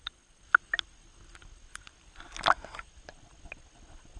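Small waves lapping and splashing against a waterproof action camera held at the waterline, with sharp drips and ticks, then a louder splash a little past halfway as the camera dips under the surface.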